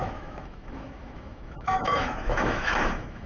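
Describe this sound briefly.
Metal spoon stirring rice pudding in a glass bowl: soft scraping with a few short clinks against the glass.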